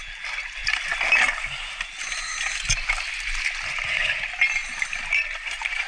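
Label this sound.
water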